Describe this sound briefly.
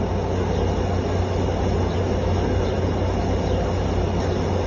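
Steady machine hum: a constant low drone with a faint high whine over an even noise, unchanging throughout.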